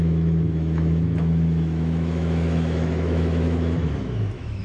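Datsun 280ZX's turbocharged L28E straight-six engine running steadily at idle, then switched off with the key about four seconds in, stuttering as it winds down. A faint high whine falls in pitch as it runs down.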